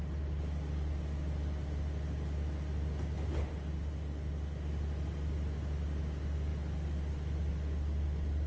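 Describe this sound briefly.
Steady low drone of a standing diesel passenger train's engine idling.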